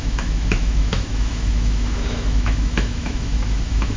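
A stylus tapping and clicking on a tablet screen as words are handwritten: scattered sharp ticks at an irregular pace over a low steady hum.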